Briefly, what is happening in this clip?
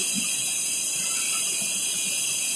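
Steady high-pitched hiss of background noise with no speech.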